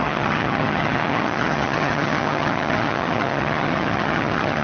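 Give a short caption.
Surf breaking and washing up a sandy beach among rocks.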